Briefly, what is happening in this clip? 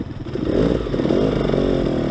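Dirt bike engine running close at low speed, with several short revs that rise and fall in pitch.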